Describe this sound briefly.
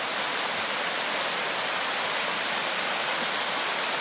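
Fast-running creek tumbling over rocks.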